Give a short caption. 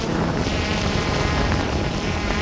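A motor running steadily with a constant low hum, with wind noise on the microphone.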